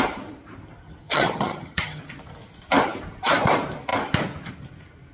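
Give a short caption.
Gunshots from other shooters at an outdoor firing range: about eight sharp cracks at irregular intervals, each with a short echo.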